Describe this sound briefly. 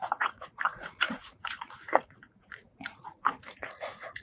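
Close-miked eating of rice mixed with spicy tomato fish paste curry and vegetables: steady chewing and crunching with many short mouth clicks.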